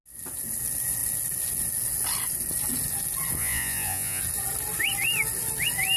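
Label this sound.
water stream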